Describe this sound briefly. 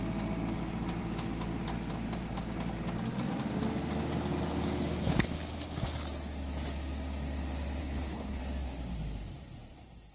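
Small truck's engine idling steadily.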